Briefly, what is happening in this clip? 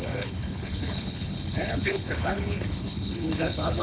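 Insects trilling in a steady, high-pitched continuous drone.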